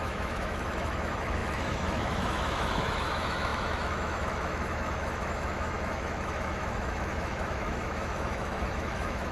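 Steady outdoor rushing noise beside a rural highway, swelling a little about two and a half to three and a half seconds in, with no distinct engine or horn.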